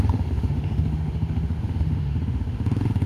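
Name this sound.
motorcycle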